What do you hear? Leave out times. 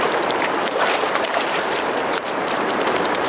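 Shallow river water running over gravel, a steady rush.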